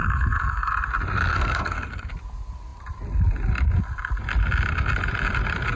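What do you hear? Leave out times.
Small wheels of a die-cast model Ambassador car rolling on rough concrete, pushed by hand: a gritty rolling noise in two runs.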